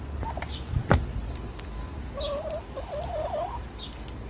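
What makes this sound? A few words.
animal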